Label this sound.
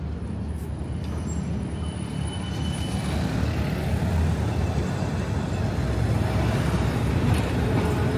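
tram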